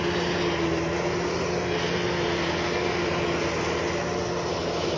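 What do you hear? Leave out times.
Heavy construction machine's diesel engine running steadily, a constant droning hum with a noisy mechanical wash over it.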